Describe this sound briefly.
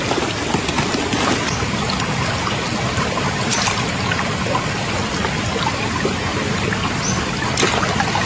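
River water flowing and trickling steadily.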